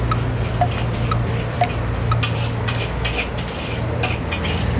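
Metal utensils clinking and scraping against cookware and plates, in sharp clicks that bunch up in the second half, over a steady low hum.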